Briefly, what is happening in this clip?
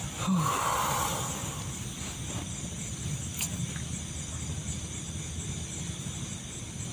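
Outdoor ambience with a faint, steady high insect drone.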